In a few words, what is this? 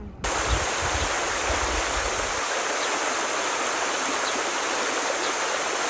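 river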